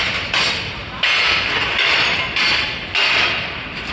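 Loud street banging, about six irregularly spaced bangs, each trailing off over roughly half a second and echoing between the buildings, like construction work on a city street.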